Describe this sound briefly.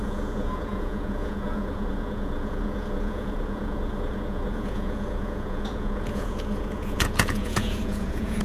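Mercedes-Benz Citaro Facelift city bus diesel engine idling steadily while the bus stands at a stop, heard from just behind the rear engine compartment.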